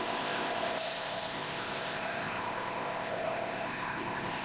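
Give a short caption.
Road-rail tram-track cleaning truck with its suction blower running.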